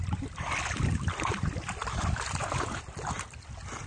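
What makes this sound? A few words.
water splashing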